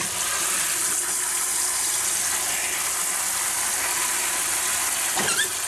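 Kitchen faucet spray running hard onto plastic zip-top bags of cooked chicken breast in a stainless steel sink, cooling them quickly with cold water. A couple of light knocks come as the spray head is handled, and the water is turned off shortly before the end.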